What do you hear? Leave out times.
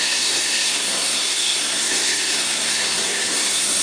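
CSX freight train with GE locomotives (ET44AH leading) approaching and passing overhead on a stone viaduct. The rumble builds.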